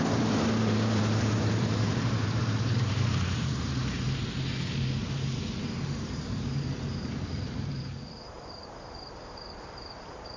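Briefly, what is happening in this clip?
A car approaches and passes on a wet road.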